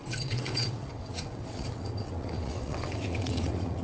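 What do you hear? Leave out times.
Light clicks and small metallic rattles as the coffee grinder's lower burr and burr carrier are handled with gloved hands, over a faint low hum.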